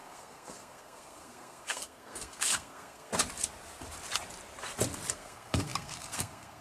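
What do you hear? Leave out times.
Footsteps and knocks of someone moving through the rusted metal cab of an abandoned locomotive.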